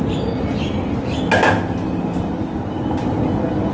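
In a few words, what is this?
plate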